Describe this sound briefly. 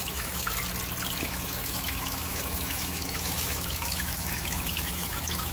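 Water trickling steadily down a planted water wall, with a steady low hum underneath.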